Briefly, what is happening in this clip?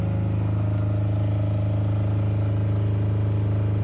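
Genki GK9000DS3 silent-canopy diesel generator, with its 186F single-cylinder air-cooled diesel engine, running steadily at governed speed just after starting.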